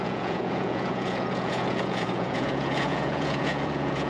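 Open buggy built on a 1999 Chevrolet Tracker driving at speed over a dirt road: the engine runs at a steady drone under dense road and tyre noise, with faint scattered rattles.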